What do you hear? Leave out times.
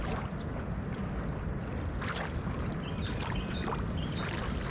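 Small waves lapping and fizzing at the edge of a calm sea on a sandy beach, with irregular little splashes over a steady low rumble.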